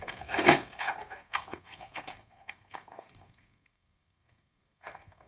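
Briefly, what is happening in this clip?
A dog chewing and gnawing on a roller: irregular spells of crunching and scraping, broken by a few short silent pauses.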